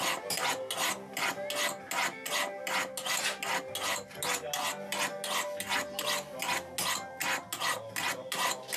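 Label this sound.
rasp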